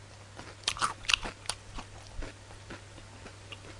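Close-up crunchy chewing of fried chicken: a cluster of crisp crunches about a second in, then sparser, softer chewing clicks.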